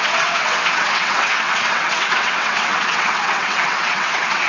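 Audience applauding steadily, a roomful of people clapping at an even level.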